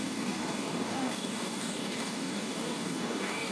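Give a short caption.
Jammed road traffic: vehicle engines running in a steady din.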